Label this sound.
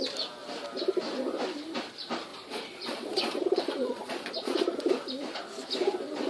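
pigeon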